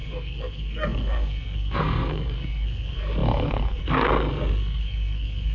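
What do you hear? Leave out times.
A man snoring in his sleep.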